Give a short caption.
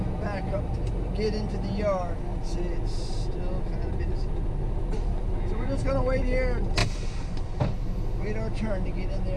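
Tractor-trailer's diesel engine and road noise heard from inside the cab while driving, a loud steady low rumble.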